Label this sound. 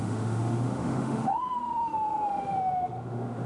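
siren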